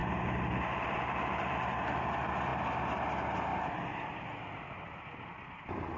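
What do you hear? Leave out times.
Massey Ferguson 385 and Al-Ghazi farm tractors with their diesel engines running.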